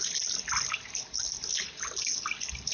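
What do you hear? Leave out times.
Chrome basin tap running into a ceramic sink.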